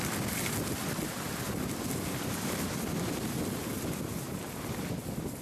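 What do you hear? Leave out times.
Wind rushing over the microphone together with skis scraping and running over packed snow on a downhill run.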